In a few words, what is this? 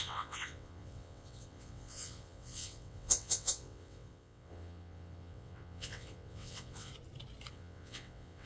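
slime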